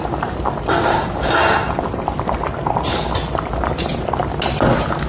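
Pot of cut tapioca boiling in water, bubbling steadily, with several sharp metallic clinks and knocks of the steel pot and utensils scattered through.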